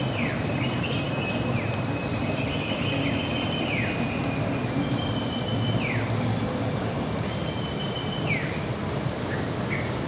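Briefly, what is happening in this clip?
Shallow rocky stream flowing steadily, with birds calling over it in short repeated whistles and a quick trill.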